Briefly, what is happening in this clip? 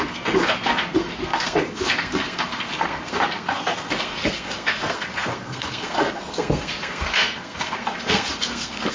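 Several dogs eating from steel and plastic slow-feeder bowls: a steady, irregular clatter of kibble rattling and bowls knocking, mixed with chewing and lapping.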